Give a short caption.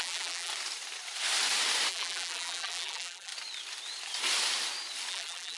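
Leafy cinnamon branches rustling and swishing in several separate bursts.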